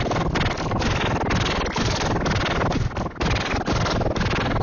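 Crackly, static-like noise of digitally distorted audio, steady in level, broken by brief dropouts several times.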